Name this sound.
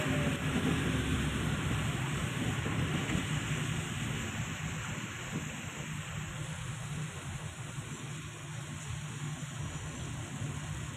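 vehicle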